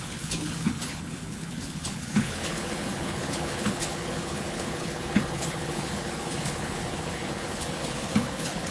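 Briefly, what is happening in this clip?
CB-300S three-servo wire ball packing machine running, a steady mechanical noise with frequent sharp clicks.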